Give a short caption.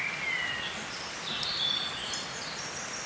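Steady rain falling, pattering and dripping into puddles.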